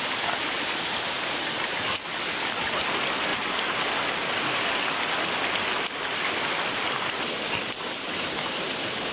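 Steady rush of a flowing stream, with a few brief clicks.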